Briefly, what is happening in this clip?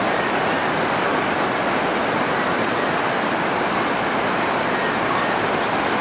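Shallow river rushing over rocks: a steady, even rush of flowing water.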